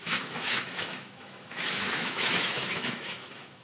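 A camera bag's fabric rain shield rustling as the covered bag is handled, with a couple of faint knocks in the first second and then a rustle of about a second and a half.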